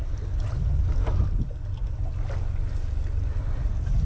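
Low, steady rumble of wind buffeting the microphone, with water lapping against a small boat's hull.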